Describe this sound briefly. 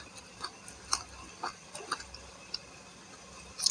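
Close-up mouth sounds of a person chewing a mouthful of fried chicken and rice: irregular wet smacks and clicks. A faint steady low hum runs underneath.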